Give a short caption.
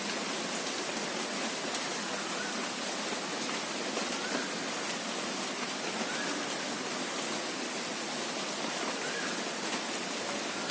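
Steady rain, an even hiss.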